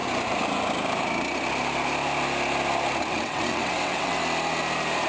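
Small single-cylinder horizontal-shaft engine on a homemade go-kart running with no load, its drive sprockets not yet connected; its speed dips briefly about three and a half seconds in, then comes back up.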